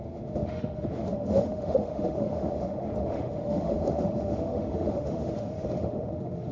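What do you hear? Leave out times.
Wire shopping cart being pushed across a hard store floor: a steady rolling rumble and rattle from its wheels and metal basket.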